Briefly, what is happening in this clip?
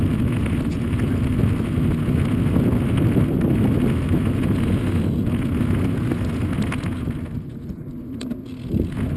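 Wind buffeting the microphone of a bike-mounted camera, mixed with the rumble of bicycle tyres rolling over a gravel path.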